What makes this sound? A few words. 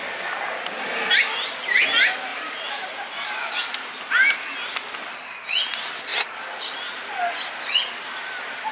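animal calls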